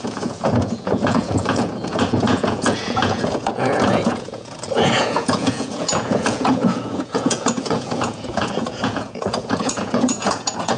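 Steel hydraulic clutch line being worked by hand up through a cramped engine bay: irregular clicks, taps and scrapes as the metal tube catches on brackets and other lines.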